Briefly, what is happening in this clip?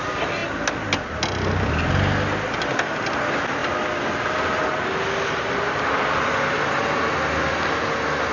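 Open safari game-drive vehicle driving along a sandy track, its engine humming steadily, with a few short clicks and knocks from the bodywork.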